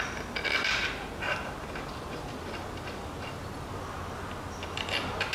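Hand ratchet clicking in short runs while the bolts of a water pump are turned in on the engine block: a run of clicks near the start, a quiet stretch, then a louder run near the end.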